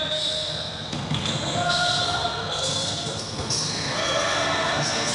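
A referee's whistle sounds at the start of a dodgeball opening rush. Then many short sneaker squeaks on the wooden court floor follow, with players shouting, in a large sports hall.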